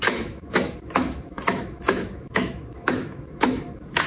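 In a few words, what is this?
items on shelf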